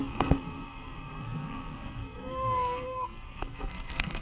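Steady wind rushing over the camera microphone of a speedflying wing in fast flight, with a few sharp clicks just after the start. A single drawn-out call, held at one pitch for about a second, sounds near the middle.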